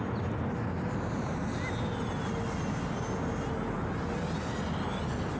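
A radio-controlled model airplane's engine running at a steady, slightly wavering pitch, faint under a steady low rumble.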